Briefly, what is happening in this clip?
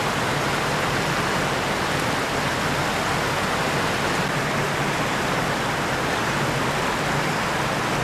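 Steady rushing background noise.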